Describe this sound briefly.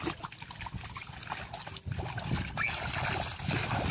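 Shallow muddy water splashing and sloshing as feet wade and hands grope through it, with scattered small splashes.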